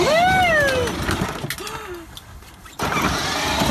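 Battery-powered ride-on toy GMC pickup's electric drive motors whirring as it pulls away across the pavement, with a loud "woo!" cheer about half a second in.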